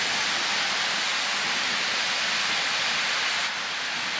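Heavy rain pouring down in a thunderstorm, a dense steady hiss that eases slightly about three and a half seconds in.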